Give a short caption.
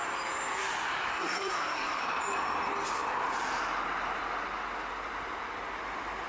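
Heavy diesel semi-trucks driving past on a highway, their engine and tyre noise rising and fading as each goes by.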